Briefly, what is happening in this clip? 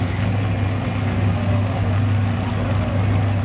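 Multi-engine modified pulling tractor's engines idling steadily, a low even drone with no revving.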